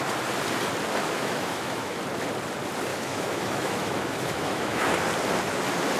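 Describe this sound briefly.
Choppy inlet water washing and slapping, with wind buffeting the microphone.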